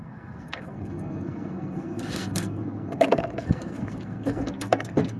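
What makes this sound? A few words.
handling noise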